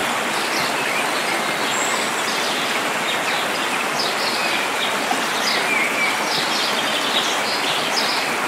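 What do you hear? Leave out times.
Steady rush of flowing stream water.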